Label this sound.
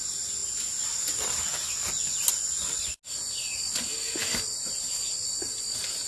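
insects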